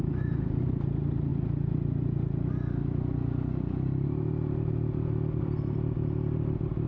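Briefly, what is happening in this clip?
2019 Yamaha MT-09's three-cylinder engine running through an Akrapovic carbon full-system exhaust with no dB killer, at low, steady revs as the bike rolls slowly.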